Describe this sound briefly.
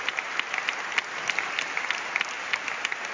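Audience applauding.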